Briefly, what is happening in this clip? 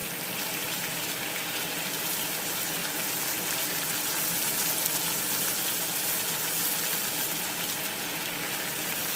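Water at a rolling boil in a stainless steel pot on a stove: a steady, faint bubbling.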